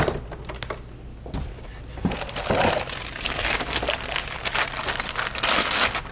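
Cardboard box and molded pulp packing insert rustling and scraping as items are handled and lifted out, with a few light knocks. The rustling starts about two seconds in and is loudest near the end.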